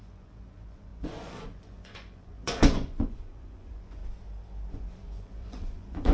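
A few short knocks and thuds, like fittings being opened and shut, over a steady low hum. The loudest is a sharp knock about three seconds in; another comes about six seconds in.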